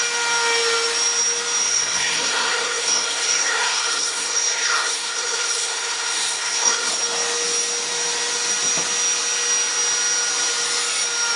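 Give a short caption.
Handheld electric angle grinder running steadily with a high whine, grinding and sanding into carved wood. Its pitch sags briefly a few times as it is pressed into the work.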